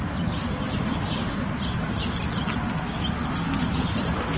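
Outdoor ambience: small birds chirping in many short, high notes over a steady low rumble.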